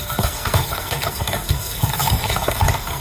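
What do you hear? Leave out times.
Wooden spoon stirring and mashing raspberries and sugar in a glass bowl.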